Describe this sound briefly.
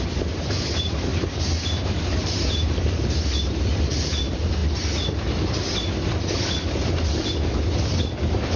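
Narrow-gauge steam train heard from aboard while running: a steady low rumble from the coaches.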